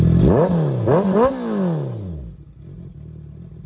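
Honda CBR650's inline-four engine, fitted with an IXIL aftermarket silencer, blipped three times in quick succession from idle, its pitch rising and falling with each blip. The engine note then drops away about two and a half seconds in.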